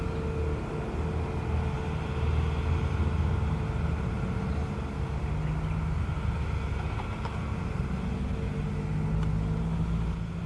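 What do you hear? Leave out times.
Hitachi hydraulic excavator's diesel engine running under load as the boom and bucket work: a steady low drone that swells and eases, with a higher steady whine that comes and goes.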